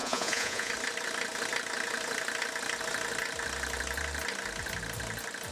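Diesel engine idling with a rapid ticking clatter over a steady hum. It starts abruptly and fades out near the end.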